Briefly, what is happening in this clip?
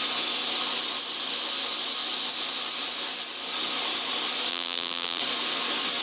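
Belt grinder running steadily, with flat knife-handle liner and G10 pieces pressed briefly against the abrasive belt, each touch adding a short scratchy hiss.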